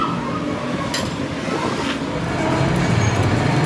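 Belt-driven engine lathe running with a truck axle housing turning in its chuck: a steady low hum, with two sharp metallic clicks about a second and two seconds in.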